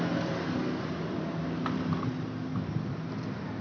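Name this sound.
engine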